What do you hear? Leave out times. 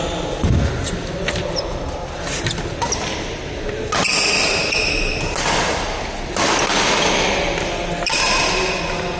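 Badminton rally in an echoing hall.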